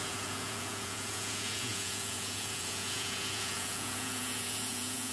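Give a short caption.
Fiber laser cutting machine cutting sheet metal: a loud, steady hiss from the cutting head over a steady low hum.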